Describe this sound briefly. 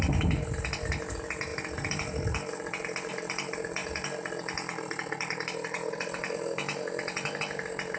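Stihl 020T top-handle two-stroke chainsaw idling.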